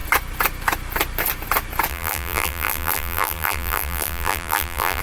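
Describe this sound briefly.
Tarot cards being shuffled overhand.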